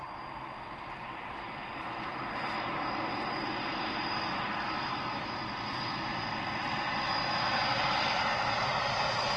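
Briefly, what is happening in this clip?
Transall C-160D's two Rolls-Royce Tyne turboprops on landing approach, growing louder as the aircraft passes low overhead.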